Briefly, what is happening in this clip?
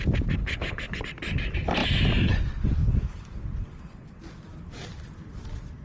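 Wind buffeting the microphone in gusty surges of low rumble.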